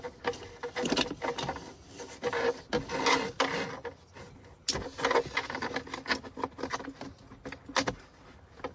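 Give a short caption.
Steady clicking, knocking and rubbing from hands working on car interior trim and seatbelt hardware, with a low hum that comes and goes.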